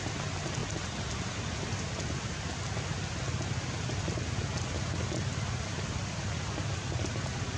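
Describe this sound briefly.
Steady rain falling on tree foliage: an even hiss with scattered single drops ticking through it.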